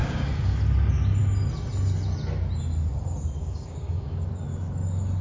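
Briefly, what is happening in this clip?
Outdoor ambience.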